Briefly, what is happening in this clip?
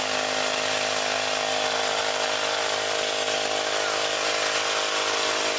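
Motorized backpack crop sprayer running steadily as it sprays, with a steady motor note over a hiss. It grows slowly louder as it comes closer.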